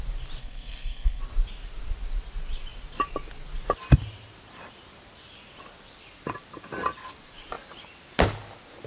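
Concrete pavers being bedded into a dirt bank, with scattered light knocks and scraping as they are handled. Near the end come two sharp knocks about a second apart as a paver is stepped on and settles under foot.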